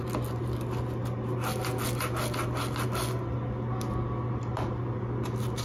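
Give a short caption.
Toothbrush bristles scrubbing a plastic light-switch plate and its toggles in quick back-and-forth strokes, a rapid scratchy brushing over a steady low hum.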